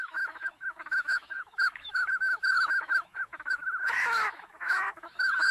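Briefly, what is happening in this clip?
Pintail duck call blown in rapid runs of short whistles on one high pitch, broken by several louder calls that slide in pitch.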